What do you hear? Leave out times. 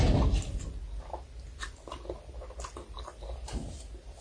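A person eating with her hands: quiet chewing and small scattered clicks and taps of fingers and a spoon in a glass bowl, over a low steady hum.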